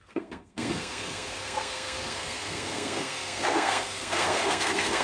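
A strong, steady hissing jet switches on abruptly about half a second in and grows louder from about three and a half seconds in: a cleaning jet played over an Old English Sheepdog's coat.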